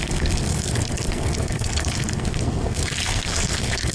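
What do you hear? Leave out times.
Braised pork trotters and their thick, sticky braising sauce making wet crackling and dripping sounds.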